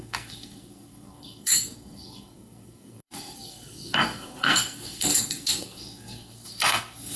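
Metal spoon clinking against a small glass bowl while scooping and sprinkling grated cheese: a couple of sharp clinks, then a quicker run of about five in the second half.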